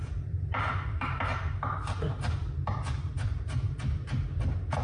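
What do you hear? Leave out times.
Kitchen knife dicing a white onion on a cutting board.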